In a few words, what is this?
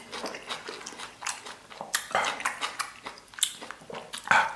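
eating noodles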